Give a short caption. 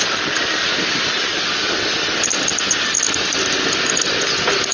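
Light metallic clinks and taps of a brush cutter's muffler and its fittings being handled and set against the engine, in scattered clusters.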